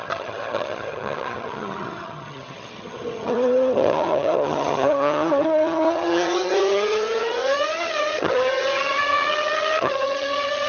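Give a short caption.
1995 Ferrari 412 T2 Formula 1 car's 3.0-litre V12 passing close: the revs fall as it slows for the corner, waver unevenly at the loudest point.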